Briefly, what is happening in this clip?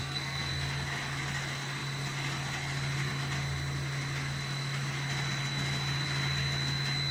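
Snack pellet extruder running steadily: a constant low hum with a thin, high, steady whine above it.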